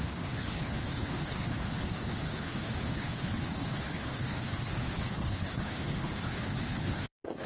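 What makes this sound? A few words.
river rapids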